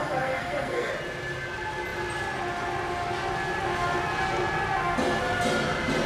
Cianjhen, Kaohsiung - in front of Temple square
17 March, 16:46